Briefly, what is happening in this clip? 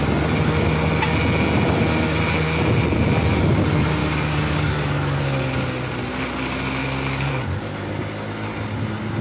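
A heavily loaded Mitsubishi Canter truck's diesel engine labouring up a steep climb.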